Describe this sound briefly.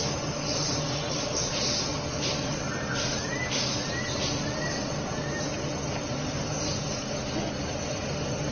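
Steady high-pitched chorus of insects, with short rising chirps now and then.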